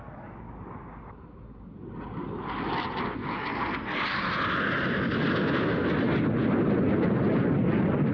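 Dassault Rafale C fighter's twin Snecma M88 turbofans on a low pass, the jet noise swelling from moderate to loud over the first few seconds. A higher rushing noise comes about three to five seconds in, then a deep, steady rumble.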